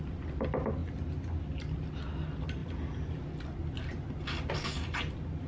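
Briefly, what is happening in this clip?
Cooked tiger shrimp being lifted out of a glass dish of seafood boil and peeled by hand: scattered clicks, taps and shell crackles.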